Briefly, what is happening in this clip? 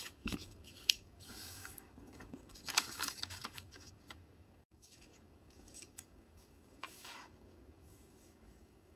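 Sheet of colored origami paper being handled and folded by hand: irregular bursts of rustling and crinkling as it is creased, with a few sharp taps.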